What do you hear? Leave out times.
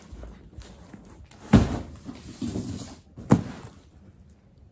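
Thumps and knocks from belongings being handled and set down while packing.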